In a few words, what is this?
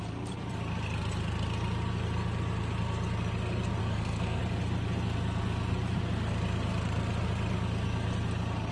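tractor engine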